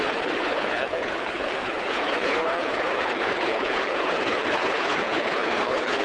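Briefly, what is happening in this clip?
Whitewater rapids rushing, a loud, steady wash of water noise.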